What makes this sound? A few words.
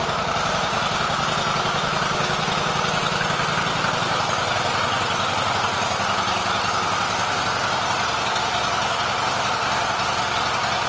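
motorcycle engine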